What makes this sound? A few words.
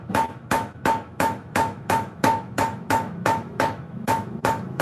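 hammer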